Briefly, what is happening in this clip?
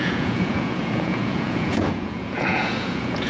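Refrigerator and freezer doors being handled and opened, giving several sharp clicks and knocks.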